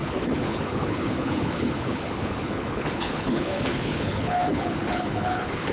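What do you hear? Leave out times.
An LHB passenger train running on a curve, heard from the coach door: a steady rumble of wheels on rail with irregular knocks as the wheels cross rail joints and points.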